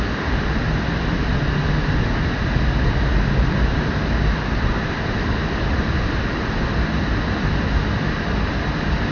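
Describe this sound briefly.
Steady background noise: a low rumble with hiss over it and a faint, thin high tone, unchanging throughout.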